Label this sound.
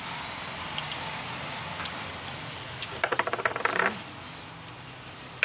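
ambience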